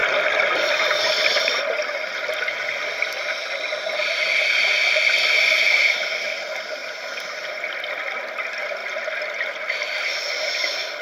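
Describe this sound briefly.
Scuba diver breathing through a regulator underwater.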